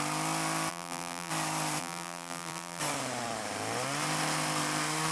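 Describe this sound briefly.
Echo two-stroke carving chainsaw running at high revs while carving beech wood.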